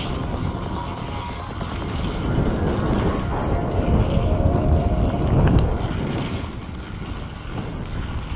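Wind buffeting the microphone of a camera on a moving bicycle, mixed with the rumble of the tyres over broken asphalt; it grows louder in the middle and eases off again.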